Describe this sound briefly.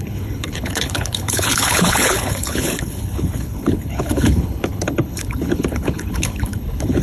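Water sloshing and splashing against the side of a kayak in several short bursts, with sharp knocks and clicks from handling on the hull.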